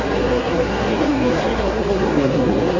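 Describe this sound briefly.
Running noise heard inside a Rinkai Line commuter train car (TWR 70-000 series) moving at speed: a steady rumble of wheels on rail with a low hum. A few short clicks from the rails come through.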